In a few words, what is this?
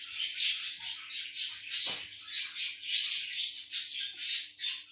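bird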